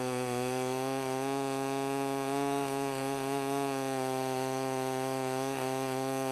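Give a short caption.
Two-stroke chainsaw with an extra-long bar ripping lengthwise through a eucalyptus hardwood billet on a guide rail, held at full throttle at a steady pitch; its chain's teeth are filed down to their minimum.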